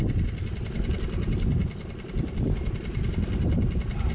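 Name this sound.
wind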